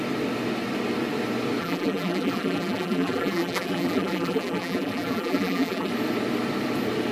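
ANAC ANH-6950 mini electric fan heater running, its blower giving a steady rush of air with a low hum. Two faint clicks, one about halfway and one near the end.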